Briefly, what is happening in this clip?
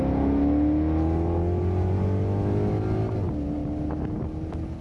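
2015 Maserati GranTurismo's V8 heard from inside the cabin, with its exhaust baffles open in sport mode. It runs steadily at low revs.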